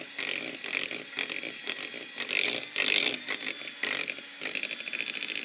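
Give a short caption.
Electric hand mixer running, its beaters churning thick creamed butter-and-sugar batter in a glass bowl as eggs are beaten in one at a time, with an irregular scraping under the steady motor whine.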